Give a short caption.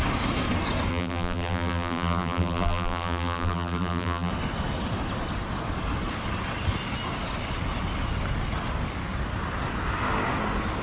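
Eurocopter EC145 (BK117 C-2) helicopter running on the ground with its rotors turning: a steady low rumble.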